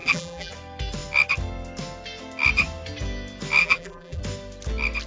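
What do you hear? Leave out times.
Frog croaking.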